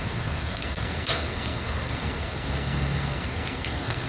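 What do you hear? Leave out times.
Small plastic Jie Star building bricks clicking as they are handled and pressed together: a scattered, irregular series of sharp little clicks over quiet room tone.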